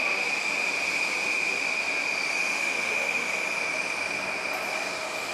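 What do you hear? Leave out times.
Train wheels squealing against the rails over the running noise of a train.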